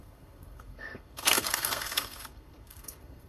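Small seeds rattling out of a paper seed packet as it is shaken over a plastic tub, a quick run of fine dry clicks lasting about a second, near the middle.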